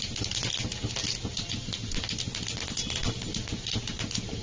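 Mustard seeds spluttering and popping in hot oil for a tempering: an irregular run of sharp crackling clicks, with a louder pop about three seconds in.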